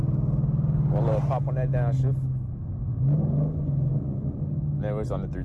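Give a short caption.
Ford Mustang GT's 5.0-litre V8 heard from inside the cabin, revving up and falling back and cruising steadily, with sharp exhaust pops and crackles on let-off and downshifts from its burble tune.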